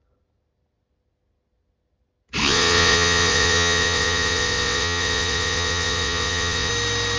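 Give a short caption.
A few short handling clicks.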